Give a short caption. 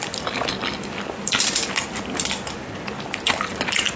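Close-up chewing of masala-fried hard-boiled eggs, with frequent sharp mouth clicks and smacks.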